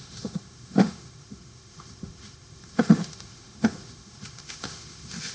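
Scattered knocks, bumps and rustling as a large cardboard box and its packing are handled, with the sharpest thuds about a second in and around three seconds in.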